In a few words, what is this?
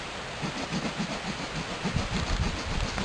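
camera handling noise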